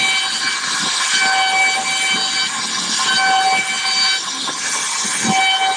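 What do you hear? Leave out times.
CNC router spindle whining as the bit carves grooves into a wooden door panel, with a steady hiss of wood being cut. The whine keeps swelling and easing as the cutter moves through the wood.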